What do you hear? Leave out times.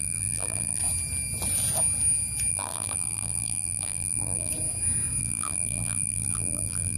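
Soft chewing and small handling clicks of someone eating by hand, over a steady high-pitched whine and a low background rumble.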